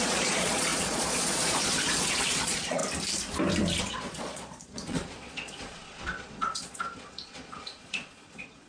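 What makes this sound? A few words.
running water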